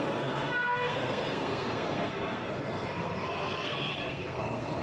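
A steady rushing roar, with a brief pitched tone about a second in.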